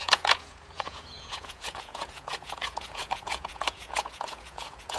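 Irregular clicks and knocks of the Ryobi RCS2340B electric chainsaw's sprocket cover being handled and fitted back over the chain and bar.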